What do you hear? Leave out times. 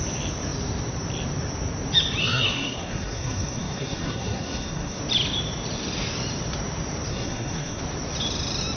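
Tropical forest ambience: continuous high-pitched insect buzzing in two steady tones.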